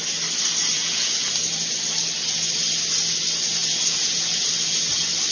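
Pancake batter sizzling on a hot griddle, a steady hiss with a faint low hum beneath.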